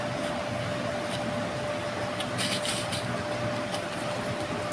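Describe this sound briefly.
Steady machine-like hum with a thin steady whine.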